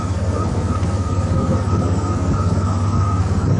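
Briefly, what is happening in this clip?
Wind buffeting an outdoor camcorder microphone during a tornado: a steady low rumble with irregular gusty flutters, and a thin steady high tone running through it.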